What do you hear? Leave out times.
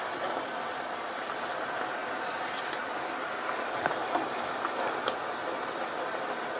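Coconut-milk gravy bubbling at the boil in a pan, a steady fizzing bubble.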